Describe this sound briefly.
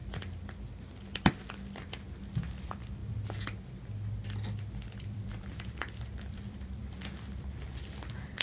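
Packaging being picked at and crinkled by hand while trying to get it open: scattered small crackles and clicks.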